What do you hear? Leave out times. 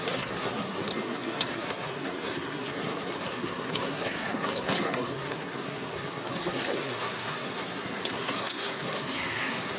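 Inside a vehicle driving on a rough dirt track: a steady rumble of tyres and suspension on the dirt, with scattered rattling clicks and knocks as the cab jolts over bumps.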